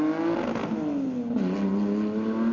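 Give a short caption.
Bisimoto-modified Porsche 996 Twin Turbo's twin-turbocharged flat-six accelerating hard.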